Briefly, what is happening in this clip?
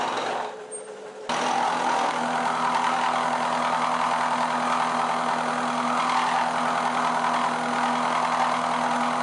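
Vertical milling machine face-milling a metal block: the spindle and cutter run with a steady machining din and a high steady tone.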